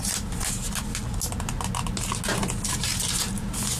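Plastic wrap on a small pocket photo printer crinkling as fingers pick at it and turn the printer, in irregular sharp crackles and ticks.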